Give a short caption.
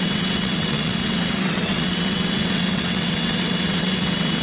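Electric motors and propellers of a Pixhawk-controlled drone, heard from its onboard camera.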